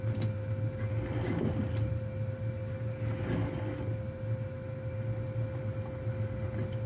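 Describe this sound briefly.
Model train running on the layout: a steady electric motor whine over a low hum, with scattered light clicks.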